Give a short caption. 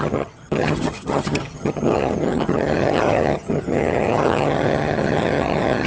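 Hissing flame of a butane cassette-canister torch burning scraps of plastic and cloth in a metal pan.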